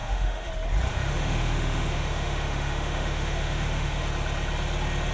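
Ferrari engine with Bosch K-Jetronic fuel injection idling with a vacuum hose off the cold-running valve, the open end drawing air, which upsets the idle. It is briefly uneven at the start, then runs steadily.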